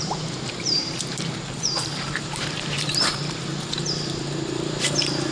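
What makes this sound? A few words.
animal call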